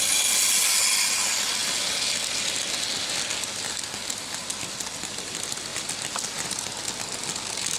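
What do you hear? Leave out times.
Märklin H0 model trains running on metal M-track.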